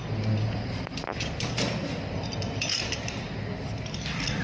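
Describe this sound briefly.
Scattered metal clinks and knocks as the steel parts of a drain-cleaning rod are handled.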